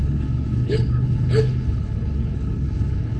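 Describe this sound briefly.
Steady low rumble of road traffic.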